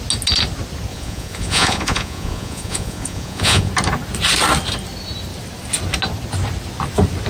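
Grilled meat being pulled off wooden skewers into a metal bowl: scattered light clicks and scrapes of the skewers and meat against the bowl, with a longer scrape about halfway through.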